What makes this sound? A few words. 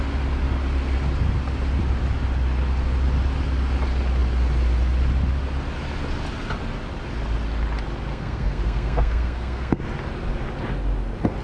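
vehicle engine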